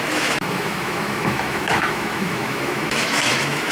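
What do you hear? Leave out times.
Plastic courier mailer crinkling and rustling as it is handled and cut open with scissors.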